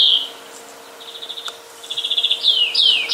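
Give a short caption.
A songbird singing two high phrases: quick buzzy trills, each phrase ending in a long down-slurred note.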